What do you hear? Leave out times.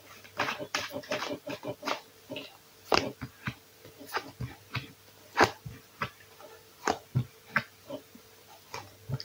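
Tarot cards shuffled by hand: a quiet run of irregular soft card clicks and flicks.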